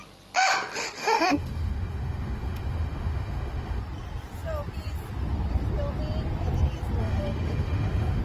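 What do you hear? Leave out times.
A baby laughing hard in rapid pulsed bursts.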